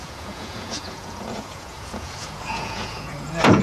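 Plywood storage drawer sliding out from under a van bench seat with faint rubbing and a few small knocks, then one sharp wooden knock near the end as the hinged plywood bench top is folded out.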